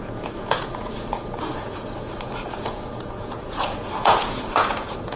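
Small cardboard battery box being handled and opened, with faint rubbing and sliding of the paperboard. Two sharp clicks come about four seconds in, half a second apart.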